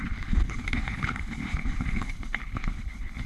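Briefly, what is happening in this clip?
A mountain bike riding fast over bumpy dirt singletrack: a steady low rumble of tyres and ride noise, with frequent sharp clicks, knocks and rattles as the bike goes over bumps.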